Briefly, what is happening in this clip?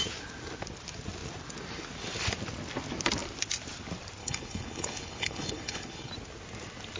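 Small wood fire crackling and hissing, with scattered clicks and a couple of knocks.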